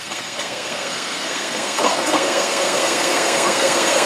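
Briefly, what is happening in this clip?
Northern Class 156 diesel multiple units running through stations: a steady, building rumble.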